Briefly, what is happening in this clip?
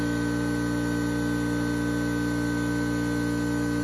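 Craftsman 5 hp oil-free air compressor (model 919.165200) running steadily as it builds tank pressure.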